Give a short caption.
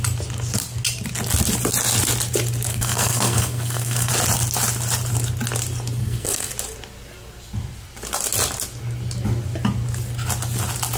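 Plastic packaging wrap crinkling and rustling in irregular handfuls as it is pulled off the parts of a new appliance.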